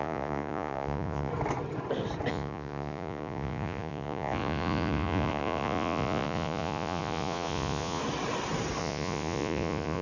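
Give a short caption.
Small motorcycle engine running steadily while riding along a rough road.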